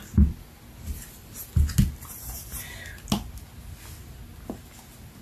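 A few soft knocks and clicks of hands handling craft supplies on a tabletop, among them a plastic ink pad case being picked up and handled; the loudest knock comes about three-quarters of half a second in.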